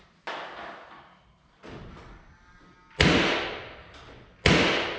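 Hammer blows on a wooden 2x8 beam, four sharp strikes about a second and a half apart with the last two loudest. Each rings on in the echo of the bare metal building.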